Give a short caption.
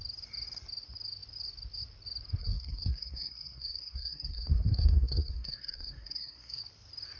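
An insect trilling steadily in rapid pulses, with gusts of wind rumbling on the microphone and a few faint prairie dog yelps.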